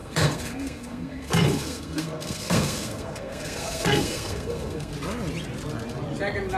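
Boxing punches cracking against a trainer's leather pads: four sharp hits a little over a second apart, each ringing briefly in the gym. Low voices murmur near the end.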